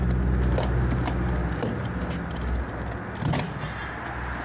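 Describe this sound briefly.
Plastic interior trim and its retaining clips on a BMW front door clicking and snapping as they are pried loose with a screwdriver.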